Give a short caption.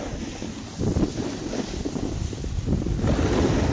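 Wind buffeting a moving microphone in an uneven low rumble, over the hiss and scrape of skis sliding on snow.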